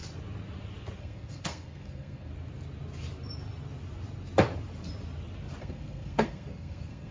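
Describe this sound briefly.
Plastic knocks and clicks as the body and wheel parts of a children's electric ride-on motorbike are handled and fitted together, with two sharp knocks.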